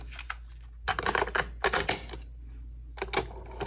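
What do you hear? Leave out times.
Piano-key transport buttons of a Sears cassette tape recorder clicking and clacking as they are worked.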